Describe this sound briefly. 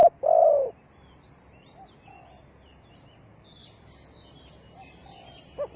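Spotted dove cooing: phrases of low, hollow notes repeated over and over in a long bout.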